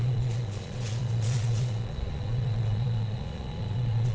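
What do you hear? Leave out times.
Passenger elevator car travelling up.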